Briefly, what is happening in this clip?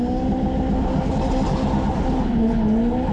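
A rear-wheel-drive car doing skids: the engine is held at high revs with the throttle worked up and down, so the note keeps wavering, while the rear tyres spin.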